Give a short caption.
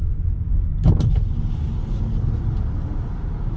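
Steady low rumble of a car running, heard inside the cabin.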